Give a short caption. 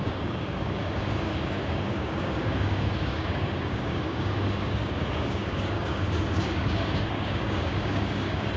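Loaded ethanol tank cars rolling past: a steady, loud rumble of steel wheels on the rail.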